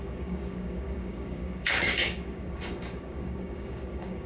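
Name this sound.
knock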